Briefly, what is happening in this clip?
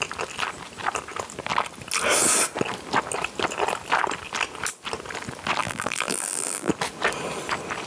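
Close-miked eating of black bean sauce noodles: steady wet chewing and mouth clicks.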